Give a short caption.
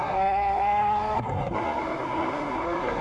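Race car's engine at racing speed, its pitch climbing under acceleration and falling as it slows for corners.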